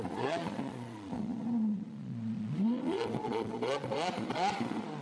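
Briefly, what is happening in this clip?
Sports-car engine revving hard, its pitch climbing and dropping back several times, with a few sharp cracks among the revs.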